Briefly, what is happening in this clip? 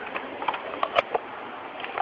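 Handling noise from a hand-held recorder carried by someone walking.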